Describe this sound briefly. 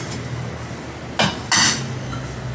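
Steel hair shear blades snapping shut as they cut through tissue to test the freshly sharpened edge.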